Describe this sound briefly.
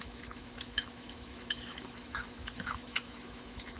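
A person chewing and crunching food close to the microphone, with many short, sharp clicks scattered throughout.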